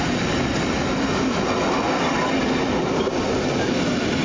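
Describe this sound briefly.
Intermodal freight train's container and swap-body wagons rolling past, a loud, steady rumble of wheels running on the rails.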